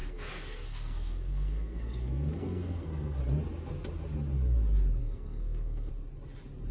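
2015 Honda Civic Si's 2.4-litre four-cylinder engine running at low revs in reverse, heard from inside the cabin as a low rumble. Its pitch rises and falls a few times around the middle.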